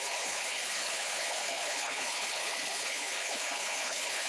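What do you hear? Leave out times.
Automatic rotary vial powder filling, plugging and capping machine running: a steady motor hum and whir, with occasional light clicks from the indexing mechanism and vials.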